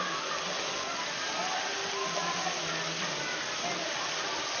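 Eel pieces in green chili sambal sizzling steadily in an aluminium wok over a gas flame, a continuous frying hiss.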